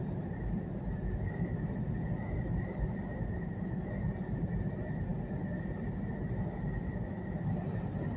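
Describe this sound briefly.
Semi truck driving at highway speed, heard from inside the cab: steady engine and road noise with a thin, steady high whine above it.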